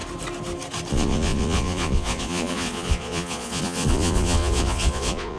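A whole apple rubbed up and down a stainless steel box grater: quick rasping strokes, about four or five a second, that stop near the end.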